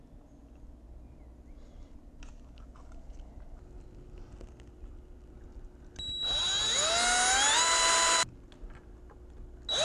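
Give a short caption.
Cordless drill boring pilot holes into the thin plywood frame of a 4x5 view camera's ground-glass holder. There are two runs.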